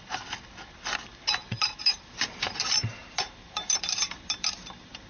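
Charging handle and bolt carrier group of a Windham Weaponry MPC AR-15 being worked back by hand in the opened upper receiver: a string of irregular metallic clicks and scrapes of steel sliding on steel.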